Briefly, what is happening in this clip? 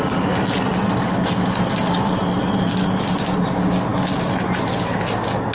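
A spatula stirring flour and liquid into a sticky bread dough in a glass bowl, making many soft ticks and scrapes as it knocks against the bowl, over a low steady hum.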